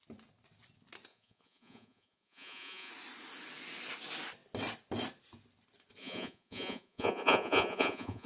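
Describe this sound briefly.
Rust being rubbed and scraped off the cast-iron parts of an old hand drill by hand, in runs of quick strokes with pauses between them.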